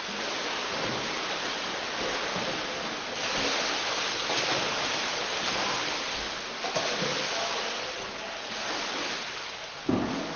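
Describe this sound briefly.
Pool water splashing and churning around a Pyranha Sub 7 kayak and its paddle as the boat is tipped onto its side and thrown about, echoing in an indoor pool.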